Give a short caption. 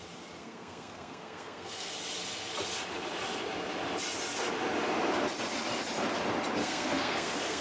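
JR Freight EF66 electric locomotive running light, passing close by at low speed: its wheels clatter and hiss over the rails and yard points.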